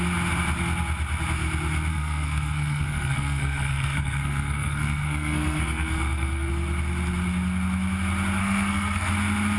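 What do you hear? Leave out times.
Onboard sound of a Legend race car's four-cylinder Yamaha motorcycle engine running hard at racing speed, the revs climbing and dropping again and again through gear changes and corners.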